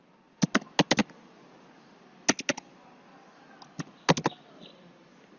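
Computer keyboard typing: three short bursts of clicking keystrokes with pauses between them.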